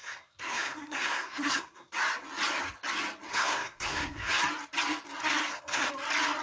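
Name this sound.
milk squirts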